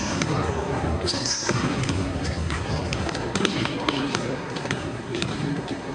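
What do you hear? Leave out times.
Basketball being dribbled and bounced on a hard gym court, with players' voices calling out, all echoing in a large gymnasium. Short sharp sounds are scattered throughout.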